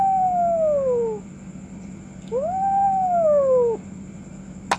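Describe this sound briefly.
Cat giving long, drawn-out meows, three in all.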